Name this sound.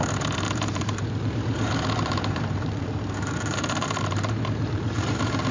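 ship engine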